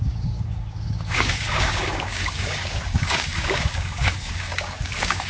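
Shallow flood water splashing and spraying around a fishing net as it is hauled by its rope, starting about one and a half seconds in and going on until just before the end. A low steady rumble lies underneath.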